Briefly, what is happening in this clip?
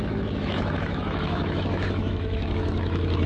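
Fieseler Storch's inverted V8 engine and propeller running at full power as the plane takes off and climbs past.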